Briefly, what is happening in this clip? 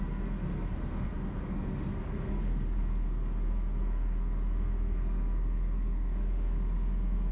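Long-haul truck's diesel engine running steadily with a low drone, heard from inside the cab.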